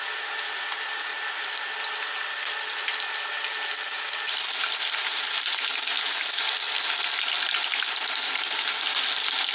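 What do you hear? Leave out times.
Panko-breaded oysters deep-frying in hot oil, a dense crackling sizzle.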